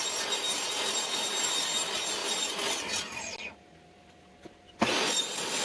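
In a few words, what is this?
table saw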